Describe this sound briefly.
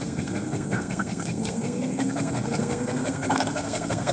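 A village dog panting rapidly near the bowl.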